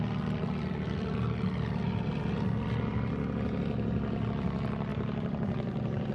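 Fokker D.VII biplane's piston engine and propeller running steadily in flight overhead, a continuous drone with a slight shift in pitch as it passes.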